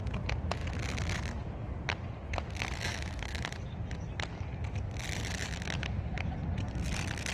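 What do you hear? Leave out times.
Small consumer fireworks going off again and again: sharp pops and crackles.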